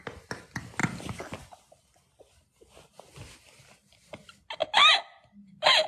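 Hard, helpless laughter: a quick run of short bursts, a quieter stretch, then two high squealing bursts near the end.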